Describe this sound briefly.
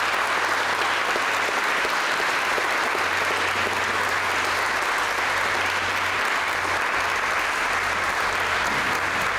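Loud, sustained applause from a large standing audience, rising at once to full strength and holding steady without a break.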